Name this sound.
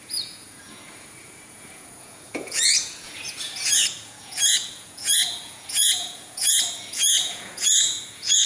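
bird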